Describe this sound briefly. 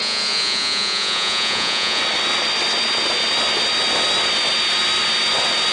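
X550 quadcopter's electric motors and propellers running at cruise throttle: a steady high-pitched whine over a hiss, heard through the FPV downlink audio.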